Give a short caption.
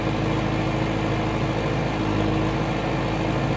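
JCB 3CX backhoe loader's diesel engine running steadily while the backhoe arm digs, its note shifting slightly several times as the hydraulics take load.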